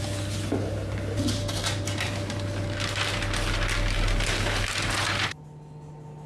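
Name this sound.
paper crinkling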